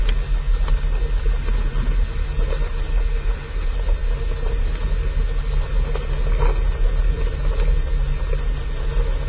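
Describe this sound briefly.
Underwater ambience: a steady low rumble.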